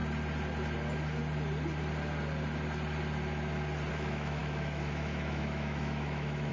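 Engine of a trackless zoo mini train's small tractor-style locomotive running steadily as it pulls the carriages along at walking pace, heard from the carriage close behind it.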